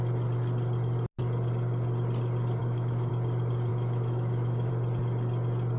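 A steady low hum with a hiss over it, which drops out completely for an instant about a second in. There are a couple of faint, soft rustles from a towel being rubbed over a face.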